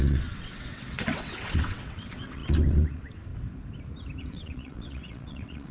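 Low thumps and knocks on the aluminum boat hull as a fishing rod is cast and handled, three heavier ones at the start, about two seconds in and about three seconds in, with a couple of sharp clicks. A small bird chirps rapidly in the background through the second half.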